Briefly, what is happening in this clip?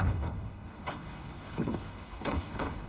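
A series of sharp plastic and metal clunks and knocks from a Scania truck's front grille being unlatched at its door-jamb release lever and swung open.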